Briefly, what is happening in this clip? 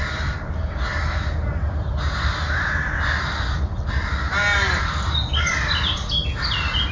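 Corvids calling off-screen.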